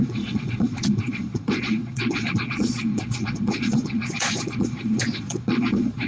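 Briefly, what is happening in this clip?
Trading cards and a clear plastic card holder being handled and shuffled by gloved hands: a quick run of scratchy rustles and clicks of card stock sliding against card and plastic.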